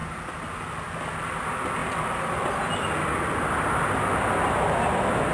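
Stainless steel pot of cowboy coffee heating over an alcohol stove: a steady rushing hiss that grows gradually louder as the water comes toward the boil.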